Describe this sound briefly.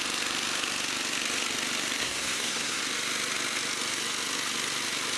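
Toro 421 snowblower's single-cylinder engine running steadily after a cold start, with a dense mechanical rattle over the engine note.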